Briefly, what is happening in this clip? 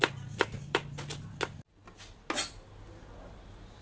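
Kitchen knife chopping salted mustard greens on a cutting board: sharp, irregular knocks in short runs of a few strokes each.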